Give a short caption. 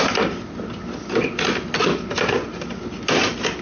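Plastic top cover of an iRobot Roomba 700-series robot vacuum being handled and seated onto the chassis: a scatter of irregular plastic clicks and knocks, three of them sharper than the rest.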